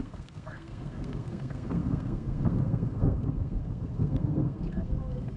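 Trail motorcycle running as it rides down a muddy forest track, a dense low rumble heard close on the rider's camera, getting louder after about a second.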